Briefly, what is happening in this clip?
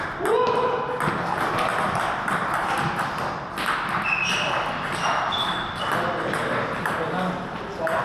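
Table tennis rallies: the ball clicking off rubber-faced rackets and pinging as it bounces on the table, in quick irregular runs of hits with short pauses between points. Voices murmur in the background.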